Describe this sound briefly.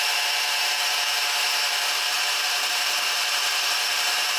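Milling machine spindle running a slitting saw on its arbor: a steady whine made of many high tones.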